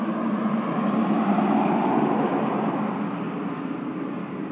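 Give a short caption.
A motor vehicle passing by.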